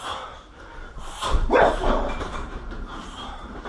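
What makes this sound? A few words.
heavy bag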